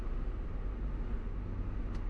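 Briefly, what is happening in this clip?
Toyota Supra's straight-six engine heard from inside the cabin, pulling through the gears.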